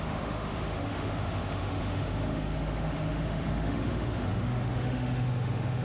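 Boat and barge engines running together in a steady, loud drone, with a second, lower engine note coming up about four and a half seconds in.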